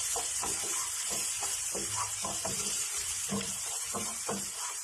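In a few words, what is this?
frying pan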